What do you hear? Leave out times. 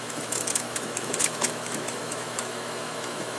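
Cable tie being pulled tight around a metal split mold.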